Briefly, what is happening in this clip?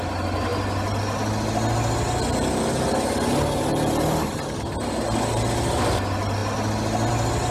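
Vehicle engine sound running steadily.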